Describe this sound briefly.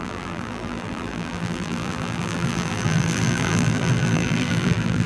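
EN57 electric multiple unit arriving and running past along the platform: a low rumble of wheels and motors that grows louder as it approaches and stays loud while the carriages go by, with a thin high squeal early in the pass.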